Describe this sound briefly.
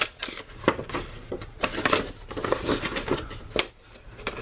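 A Martha Stewart handheld decorative corner punch snapping again and again as it cuts the corners of folded pattern paper, with the paper rustling as it is shifted between punches.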